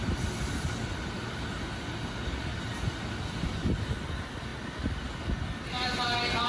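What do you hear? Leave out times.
JR 209 series 2200 electric train pulling in along the platform and slowing to a stop: a low running rumble with a few rail clicks early on, fading as it slows.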